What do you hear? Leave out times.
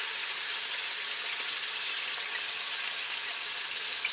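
Chunks of veal sizzling steadily in hot oil in a pot as they are seared.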